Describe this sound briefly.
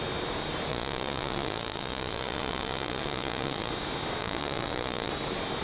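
Syma X5C-1 quadcopter's four small motors and propellers running in flight, close to the onboard camera's microphone: a loud, steady whine over a dense hiss.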